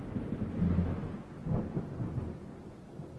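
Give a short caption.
Rolling thunder: a loud rumble that slowly fades, swelling again a few times, over a faint rain-like hiss.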